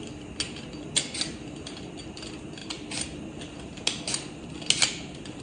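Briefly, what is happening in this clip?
Raw potato being peeled with a vegetable peeler.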